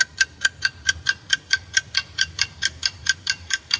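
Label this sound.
clock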